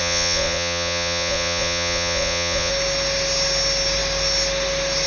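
Rotary engraving handpiece spinning a diamond burr against crystal glass, wet-grinding under a water drip: a steady motor whine with a hiss of grinding over it.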